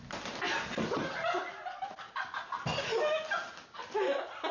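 Several young people laughing hard in bursts, with a dull knock about three seconds in; the laughter cuts off abruptly just before the end.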